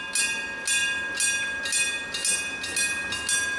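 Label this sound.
crossing bell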